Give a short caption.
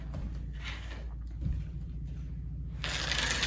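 Light scuffs and a sliding hiss from a flat mop pushing a plastic Tupperware lid across a hardwood floor.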